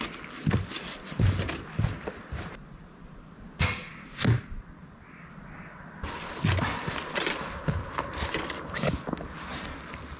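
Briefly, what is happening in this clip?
Footsteps on a forest dirt path with arrows knocking in a quiver and gear rustling, as an archer walks with his bow.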